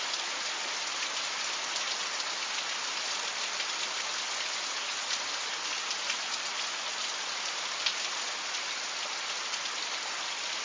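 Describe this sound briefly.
Monsoon rain falling steadily on clay roof tiles: an even, dense patter with scattered sharper drop ticks.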